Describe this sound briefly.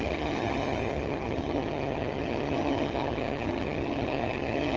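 A passenger train passing close by on the platform road, its coaches running over the rails.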